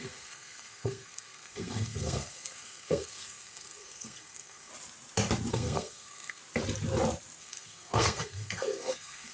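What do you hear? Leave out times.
A spatula stirring and tossing stir-fried noodles in a frying pan, scraping and knocking against the pan in irregular bursts over a faint sizzle.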